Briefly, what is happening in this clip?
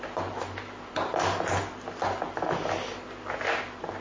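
Oregon Double Guard 91 saw chain and guide bar handled and fitted onto a cordless chainsaw: the chain links clink and the bar and plastic housing click.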